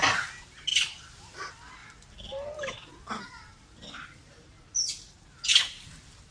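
Macaques in the trees giving a string of short, high squeaks and chirps at irregular intervals, the two loudest about five and five and a half seconds in.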